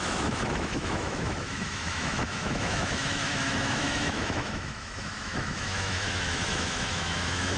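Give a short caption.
Rotax two-stroke kart engine at racing speed, its pitch rising repeatedly under acceleration and dropping off into the corners, lap after lap.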